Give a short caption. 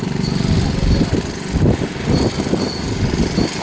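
Engine of a large-scale radio-controlled Piper L-4 Cub model aircraft idling, an uneven low rumble.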